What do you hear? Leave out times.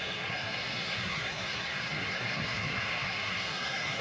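Airbus A320-family airliner's jet engines spooling up for takeoff.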